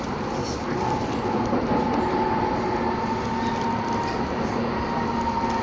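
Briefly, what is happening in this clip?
Docklands Light Railway electric train running, heard from inside the carriage: a steady rolling rumble with a thin, steady whine above it.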